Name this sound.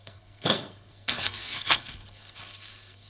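kitchen utensils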